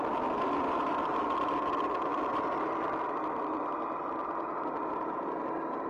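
Steady motor whine of a 1/10-scale RC Defender 90 crawler driving slowly over rock, holding an even pitch throughout.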